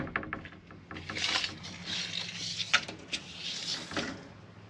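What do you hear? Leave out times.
Handling noise as a wooden board is set on a pickup tailgate and measured with a tape measure.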